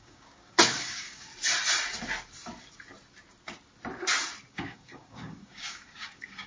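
Risotto being stirred with a spoon in a stainless-steel pan on the stove: a sharp clack of utensil on pan about half a second in, then intermittent scraping and stirring sounds.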